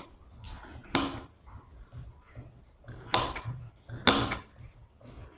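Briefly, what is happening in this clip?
Kitchen knife slicing a bitter melon into thin slices on a cutting board.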